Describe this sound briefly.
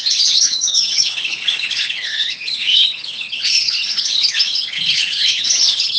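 Caged canaries singing: long, rapid warbling trills and chirps.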